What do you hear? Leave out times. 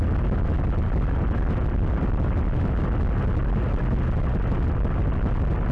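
Yamaha Mio Sporty's single-cylinder four-stroke engine, stock but fitted with a 28 mm Keihin carburettor, idling while the scooter waits in traffic. It comes through as a loud, steady, rough rushing noise on the camera mic.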